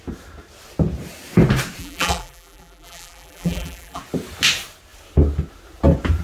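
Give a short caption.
Footsteps on the floor and knocks from handling the camera while walking through a house: a string of irregular thumps, a few with a brushing hiss.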